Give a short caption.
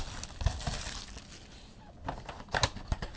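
Panini Prizm football card packs being torn open by hand, the foil wrappers tearing and crinkling as the cards are pulled out.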